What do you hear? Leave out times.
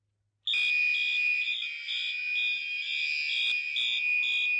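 Silent Knight SK-2 fire alarm system going into alarm after its i3 smoke detector trips.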